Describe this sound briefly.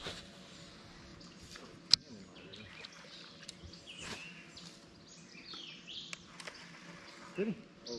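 Birds chirping and calling with short whistled notes, with a few sharp clicks.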